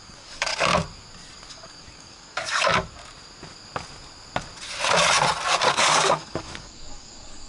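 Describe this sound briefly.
Insects buzzing steadily at two high pitches.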